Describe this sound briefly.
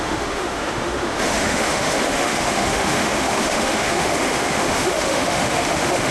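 Shallow mountain stream running over stones and between boulders.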